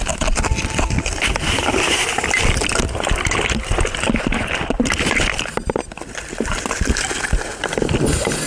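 Scuba diver's rapid, heavy breathing through a regulator under water, with gurgling exhaust bubbles and a run of knocks and rattles, easing off for a moment about five and a half seconds in. It is the panicked breathing of a diver in trouble deep down, affected by nitrogen narcosis.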